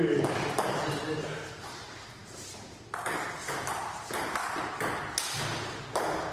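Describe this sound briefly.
Table tennis ball clicking back and forth off the bats and the table in rallies, with voices alongside.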